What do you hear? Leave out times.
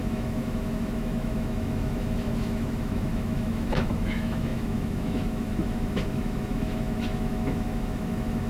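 A steady machine hum with several held tones fills the kitchen.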